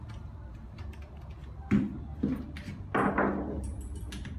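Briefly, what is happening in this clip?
Scattered metallic clanks, knocks and clinks of tools and engine parts being handled during engine disassembly.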